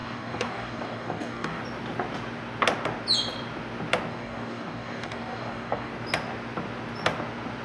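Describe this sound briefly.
Sparse, irregular clicks and creaks as a hardwood joint is drawn shut under a clamp.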